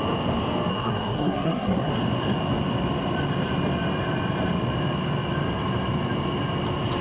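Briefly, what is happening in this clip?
Kumamoto city tram running along street track, heard from inside the car.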